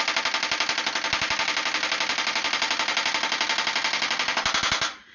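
Bar-repair machine's power hammer rapidly peening the rails of a steel Stihl chainsaw bar, about a dozen metallic blows a second, then stopping suddenly about four and a half seconds in. The hammering flattens the bar's worn, rolled-over rail edges.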